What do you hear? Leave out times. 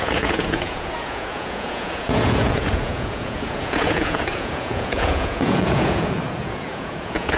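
Fireworks display.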